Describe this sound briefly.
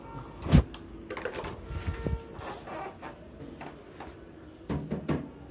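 Several knocks and clicks.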